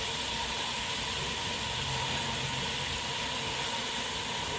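Shredded cabbage, carrot and capsicum sizzling steadily in hot oil over high heat, an even hiss.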